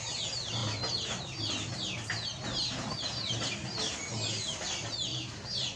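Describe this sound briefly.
Outdoor background noise over several short clips, broken by abrupt cuts.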